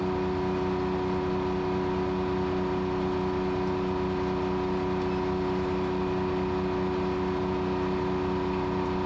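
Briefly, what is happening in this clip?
Corley circle sawmill running with its head saw spinning free, not in the wood: a steady mechanical drone with several held tones that does not change.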